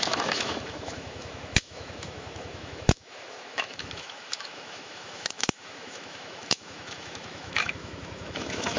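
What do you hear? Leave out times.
Dry sticks being handled and laid over a stone fire pit: rustling.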